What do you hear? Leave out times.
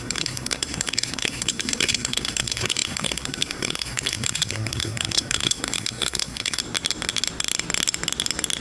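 Rapid fingernail tapping on a glass sea turtle coaster, held close to the microphone.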